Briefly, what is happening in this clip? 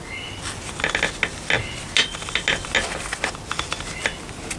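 Scattered small metallic clicks and taps of hand work with a screwdriver as the bearing retainer bracket is fitted and screwed into the motor end housing of a vintage Sprayit diaphragm airbrush compressor.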